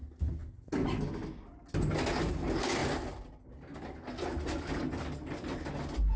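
Lift car's automatic sliding doors closing after a floor button is pressed, rattling as they run. Near the end there is a low thud, then a steady low hum as the lift's drive starts and the car begins to move.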